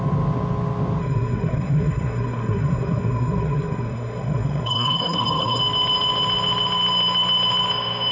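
A steady low droning hum. About halfway through, a high, steady ringing tone starts abruptly alongside it, holds, and begins to fade near the end.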